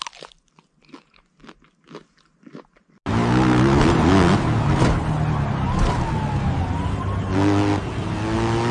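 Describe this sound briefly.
Crunching and chewing of nuts and berries, a handful of short crisp crunches.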